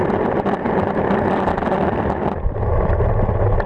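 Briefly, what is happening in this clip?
Longboard's urethane wheels rolling fast over rough asphalt, a loud, steady roar heard right at the wheel.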